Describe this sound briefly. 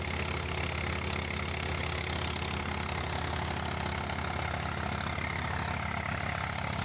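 Tractor engine running steadily under load, driving a multicrop thresher as it threshes maize: a constant low drone with a faint regular pulse, and an even noise of the threshing machinery above it.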